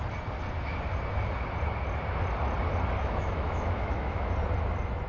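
Four-engined Boeing 747 jet engines and rumble as the airliner rolls out on the runway just after touchdown, with a faint steady high whine above the noise. The sound fades out quickly near the end.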